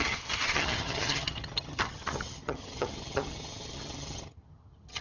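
Plastic Lego bricks being rummaged and clicked together, a dense rattle with a few sharper clacks, stopping about four and a half seconds in. A short rush of hiss starts right at the end.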